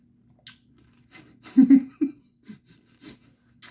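Someone chewing a gummy Nerds Rope candy with the mouth close to the microphone: scattered wet smacks and clicks, and a louder cluster about two seconds in that includes a short voiced hum.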